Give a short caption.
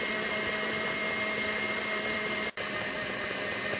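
Electric stand mixer running at top speed, its whisk beating a sponge-cake batter until it is thick and pale.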